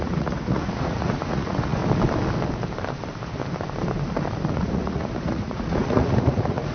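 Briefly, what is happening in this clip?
Thunderstorm: heavy rain falling steadily.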